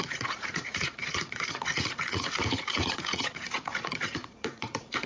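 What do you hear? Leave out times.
Fork clicking and scraping against a clear plastic container, mixing beaten eggs with cinnamon and sugar, in quick irregular taps.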